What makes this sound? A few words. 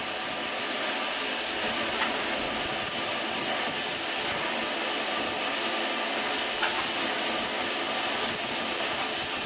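steam locomotive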